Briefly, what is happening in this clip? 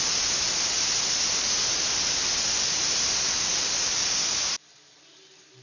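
Pressure cooker whistle.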